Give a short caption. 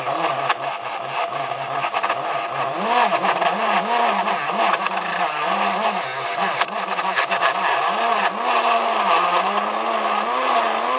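Wood lathe motor running with a bowl blank spinning, its pitch dipping and recovering again and again as a gouge scrapes and cuts into the wood.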